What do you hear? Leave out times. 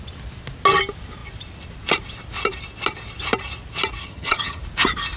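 Steel cleaver chopping lemongrass on a wooden chopping block.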